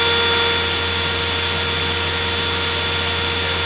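Steady hiss with a faint, even electrical whine and low hum, as on a cockpit audio line between radio and intercom transmissions.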